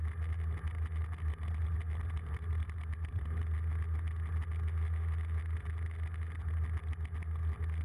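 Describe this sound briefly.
Steady low drone of a road vehicle travelling at a constant pace, heard from a camera mounted on it, with wind rushing over the microphone.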